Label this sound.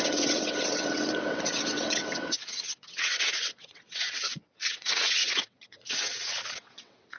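wire brush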